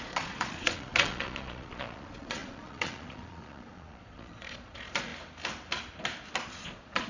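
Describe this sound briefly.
Nails being driven into plywood roof sheathing on a timber-frame roof.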